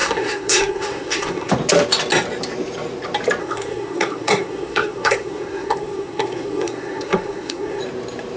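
Kitchenware clinking and tapping as a bowl of sugar water is emptied and scraped out into a Ninja blender jar: irregular light clinks and knocks, the loudest two close together about two seconds in, over a faint steady hum.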